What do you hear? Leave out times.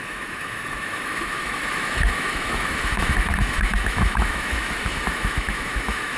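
Whitewater rapids rushing around a kayak, heard close up from a camera on the boat, with short sharp thumps and splashes from the paddling.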